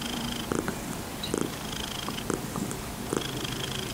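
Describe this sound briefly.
Maine coon cat purring softly.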